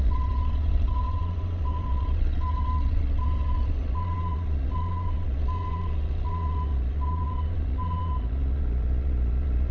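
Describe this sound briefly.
JLG 150HAX boom lift's engine running steadily.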